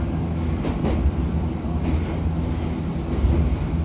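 Choshi Electric Railway train running along the track, heard from inside the car: a steady low rumble, with one sharp click about a second in.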